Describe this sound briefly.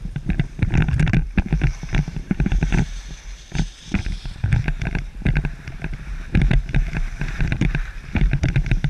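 Wind buffeting a body-worn action camera's microphone while its wearer skis downhill, with skis scraping and chattering over packed snow.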